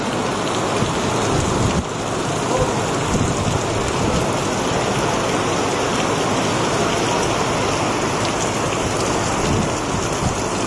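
Heavy rain pouring down steadily in a night thunderstorm: a loud, even hiss of falling water.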